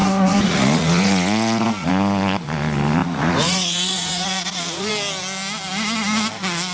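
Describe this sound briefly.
Motocross bike engines revving, the pitch rising and falling again and again as the throttle opens and closes.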